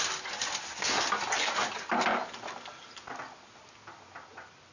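A cloth rubbing and scuffing against a portable generator as leaked gasoline is wiped from around its fuel petcock: a run of short, sharp scuffs and knocks that fades after about two and a half seconds to a few faint ticks.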